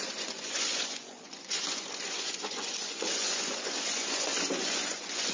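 Plastic courier mailer bag crinkling and rustling as it is handled and a cardboard shoebox is pulled out of it, with a short lull about a second in.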